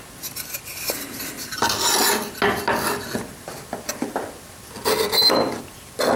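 A wooden marking gauge and a pencil drawn along a board to lay out joint lines, scraping the wood in three short strokes: about two seconds in, about five seconds in, and near the end. Small clicks of the tools against the wood come in between.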